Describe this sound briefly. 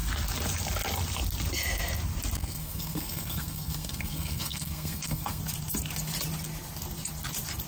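Knife and hands butchering a whole chicken over a metal bowl: scattered small clicks, taps and scrapes, over a faint steady low hum.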